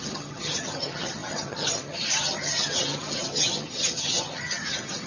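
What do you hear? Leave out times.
Steel knife blade being sharpened on a whetstone: quick, repeated scraping strokes of the blade across the stone.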